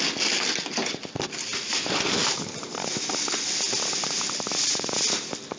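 Paper rustling and crinkling as a gift box is opened and the tissue paper inside is pulled about, loudest right at the start with another burst about four and a half seconds in.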